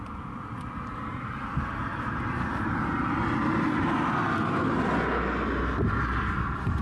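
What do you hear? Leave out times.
A vehicle passing by.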